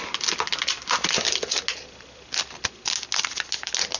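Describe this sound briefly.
A foil trading-card booster pack crinkling and crackling as it is pulled from the box and handled.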